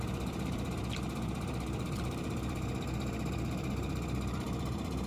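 Excavator's diesel engine running steadily under load as it drags a large fishing boat slowly across the sand.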